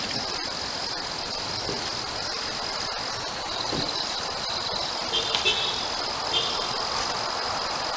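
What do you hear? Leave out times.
Crickets chirring in a steady, continuous high-pitched trill over a light background hiss.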